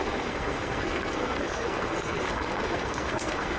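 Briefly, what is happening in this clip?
Steady rush of a mountain river.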